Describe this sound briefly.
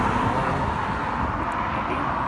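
Road traffic noise.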